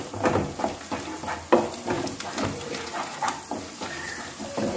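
A wooden spatula stirring and scraping thick tomato masala in a non-stick kadai, with a light sizzle from the frying paste. The scrapes come irregularly, the loudest a little under two seconds in.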